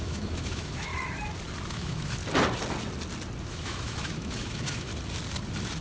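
Plastic bags worn as gloves rustling and crinkling as grease is worked into a motorcycle steering stem tube by hand, with one brief louder rustle about two seconds in.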